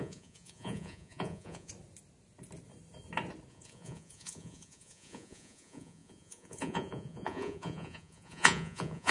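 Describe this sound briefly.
Irregular metal clinks, knocks and scrapes of a drum-brake wheel cylinder being handled and worked into place against the steel backing plate, as its bleed nipple is lined up with the hole. There are short pauses between bouts of fiddling.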